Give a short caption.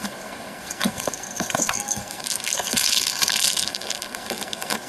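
A cat grabbing, clawing and biting at a fluffy pom-pom toy on a string, brushing against the fabric-covered posts of a cat tower.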